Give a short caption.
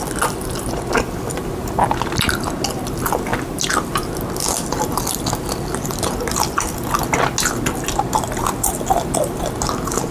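Close-miked chewing of chewy mozzarella cheese-filled rice cakes: a continuous run of small mouth clicks and smacks.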